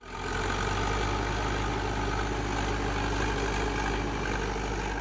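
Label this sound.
tractor engine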